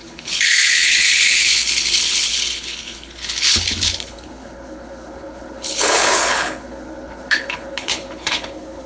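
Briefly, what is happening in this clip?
Dry popcorn kernels rattling as they are scooped with a plastic measuring scoop and poured into a silicone popcorn bowl.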